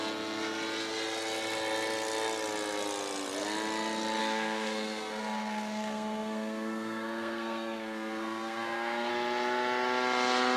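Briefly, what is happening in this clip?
Radio-controlled model airplane's engine running in flight, its pitch sliding down and back up several times as the plane passes and the throttle changes.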